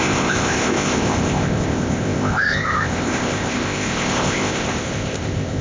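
Sea waves breaking and washing through shallow surf, a steady rush of white water.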